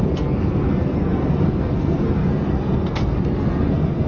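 Steady low rumble of an airliner cabin while the aircraft taxis, from the engines and the rolling airframe, with two faint ticks.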